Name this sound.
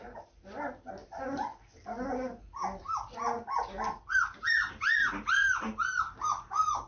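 puppy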